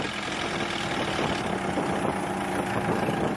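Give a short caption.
Farm tractor engines running steadily under load as the tractors work through deep mud.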